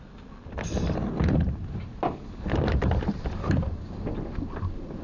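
Irregular clunks and clicks of a light aircraft's sliding cockpit canopy and its latches being handled, a Zlin Z-142: about six or seven separate knocks starting about half a second in.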